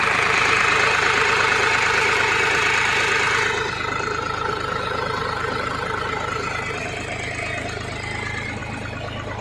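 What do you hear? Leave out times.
Rippa 2.5-ton mini excavator's diesel engine idling steadily.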